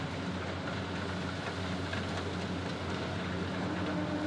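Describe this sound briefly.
Sugar mill machinery at the cane unloading yard running with a steady drone and a low hum.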